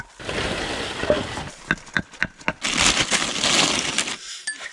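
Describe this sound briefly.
Firewood logs and sticks being set down and knocked together while a fire is laid.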